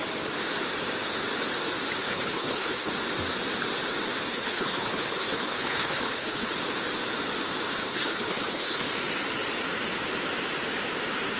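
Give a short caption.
Steady rushing of river water pouring down a small cascade, an even noise that holds without a break.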